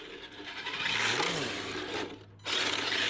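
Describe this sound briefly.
RC drift car driving on a concrete floor: its motor whirring and the tyres scrubbing as it slides, rising and falling with the throttle.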